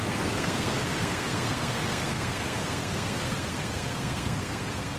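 Wind blowing steadily through the leafy trees, an even rushing hiss.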